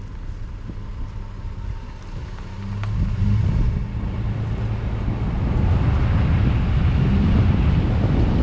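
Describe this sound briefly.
Car engine running at a steady low hum.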